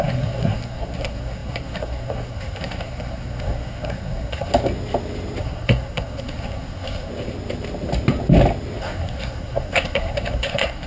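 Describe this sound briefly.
Saw chain links clicking and rattling against a chainsaw guide bar as the chain is worked onto the bar by hand.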